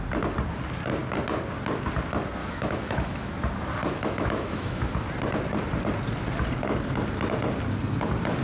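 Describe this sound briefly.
Aerial fireworks bursting in quick, uneven bangs and crackles.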